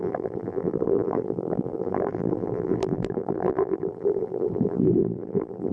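Muffled underwater sound picked up by a camera in a waterproof housing: an irregular low rumble with scattered clicks and crackles, and two sharp clicks about three seconds in.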